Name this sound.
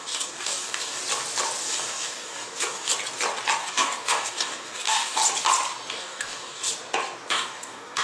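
spoon stirring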